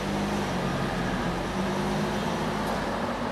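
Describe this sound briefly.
Cars driving past over a cobblestone street.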